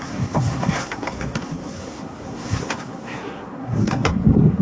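Scattered light clicks and knocks of tools and small hardware being handled, over steady background noise.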